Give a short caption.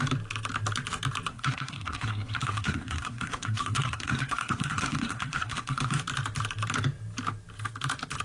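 Steady fast typing on a Durgod Taurus K320 mechanical keyboard with Cherry MX Brown switches, set on a bare wooden desk.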